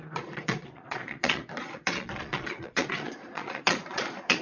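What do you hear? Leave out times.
A ball rolling along a marble-run track of plastic and wooden pieces, a steady rumble broken by many sharp clicks.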